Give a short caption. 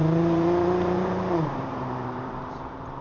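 2005 Porsche Cayenne (955) 3.2-litre V6 accelerating past and away, its engine note climbing steadily in pitch.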